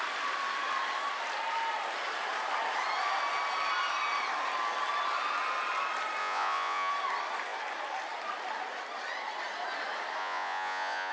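Large theatre audience laughing, applauding and cheering at a stand-up joke, with scattered whoops. The reaction is loudest at first and slowly dies down over the last several seconds.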